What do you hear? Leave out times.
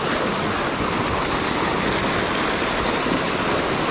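Rain-swollen creek water rushing and churning as whitewater spills past a concrete edge, a steady, noisy rush with no breaks.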